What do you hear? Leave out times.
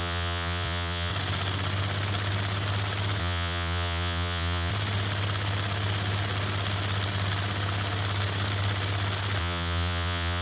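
3D-printed compressed-air engine running steadily on about 70 psi air: a low steady hum under a loud hiss of air that reaches high up.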